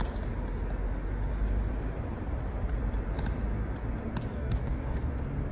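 Beanbag juggling balls being thrown and caught by hand, a scattering of short soft pats at irregular moments, over a steady low outdoor rumble.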